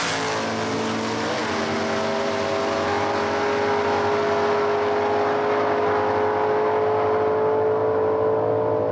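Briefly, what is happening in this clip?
V8 drag-car engines at full throttle on quarter-mile passes, including a V8-swapped Datsun Bluebird.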